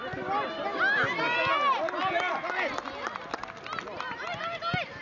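Many voices shouting and calling over one another, with high-pitched children's voices among them: youth football players and sideline spectators during play.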